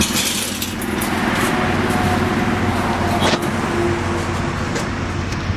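Steady low motor hum under a noisy background, with brief rustling in the first second and a sharp knock about three and a half seconds in.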